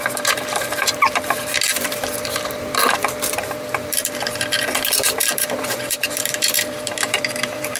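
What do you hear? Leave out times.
Irregular clicks, taps and knocks of bamboo furniture parts and metal bolts being fitted together and tightened with an Allen key.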